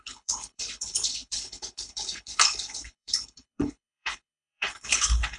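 Close-up wet chewing sounds of a soft, chewy Hi-Chew sweet being chewed: a fast, irregular run of squelchy mouth smacks and clicks.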